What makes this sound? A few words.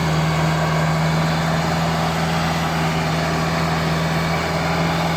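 tractor engine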